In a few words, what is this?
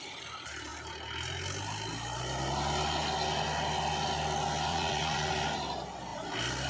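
tractor engine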